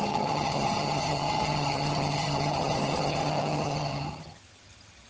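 Pressurized camp lanterns, one a Coleman, burning with a steady hiss and a faint hum, with a small click about two and a half seconds in. The hiss cuts off suddenly about four seconds in, leaving near silence.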